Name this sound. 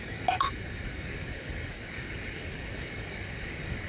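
clicks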